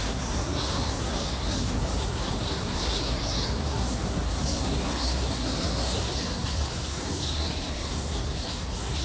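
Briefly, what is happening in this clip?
Small songbirds chirping and singing over the steady rush of a small forest waterfall, with a low rumble underneath.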